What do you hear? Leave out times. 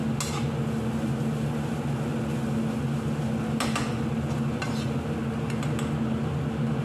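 A spatula stirring and scraping a shredded vegetable filling frying in a nonstick pan.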